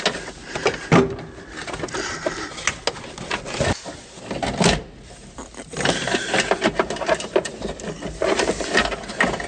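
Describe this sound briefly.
Irregular knocks, clicks and scraping of a 1966 Mustang's heater box being worked loose and lowered from under the dashboard by hand.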